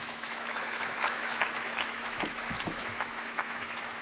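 Audience applauding, a dense patter of many hand claps that swells about half a second in and thins out toward the end, over a faint steady hum.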